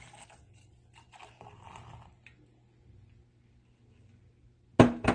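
Coffee pouring from a Chemex glass carafe into a stainless steel tumbler, the stream thinning out and stopping about half a second in. Near the end come two sharp knocks a fraction of a second apart, each with a short ring, the loudest sounds here.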